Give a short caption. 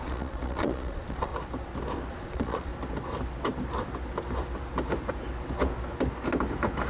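Scattered light clicks and taps of a Phillips screwdriver working out the screws of a car's plastic sun visor mount.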